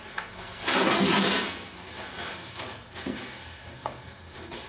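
Cardboard shipping box scraping and rustling as the heavy electric motor packed tightly inside it is tugged at. There is a louder scrape about a second in, then a few light knocks.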